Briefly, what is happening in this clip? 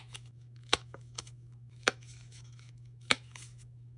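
Enamel pins on paper backing cards being handled.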